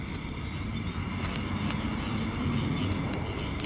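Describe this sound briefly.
A ring of burning straw and dry grass crackling, with scattered sharp pops over a low rumble of flame. Insects trill steadily in the background.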